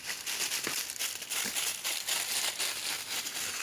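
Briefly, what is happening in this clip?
Footsteps crunching through dry fallen leaves and twigs, with many irregular crackles.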